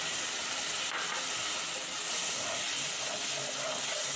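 Onion-tomato masala sizzling steadily in a non-stick pan with the dal water just poured in, stirred with a spatula, with a few short scrapes of the spatula against the pan.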